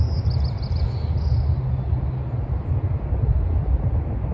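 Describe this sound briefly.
Outdoor ambience: a steady low rumble.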